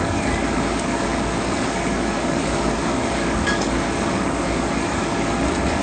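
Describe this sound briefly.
Electric forge blower running steadily with a constant hum, forcing air into a charcoal fire that rushes under the draught.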